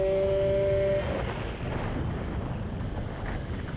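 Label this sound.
moped engine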